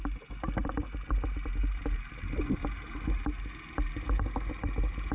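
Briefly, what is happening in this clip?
Muffled underwater noise picked up by a GoPro in its waterproof housing: a steady low rumble with spells of dense crackling, the diver's exhaled bubbles streaming past, and a few sharp clicks of the housing knocking.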